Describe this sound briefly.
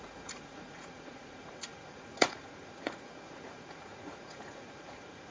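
Close-miked eating sounds: scattered small wet mouth clicks while chewing.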